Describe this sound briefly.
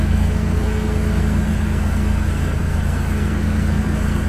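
Supercharged four-cylinder engine of a 2004 Mercedes-Benz C230 Kompressor idling steadily after a cold start, heard at the exhaust tailpipe.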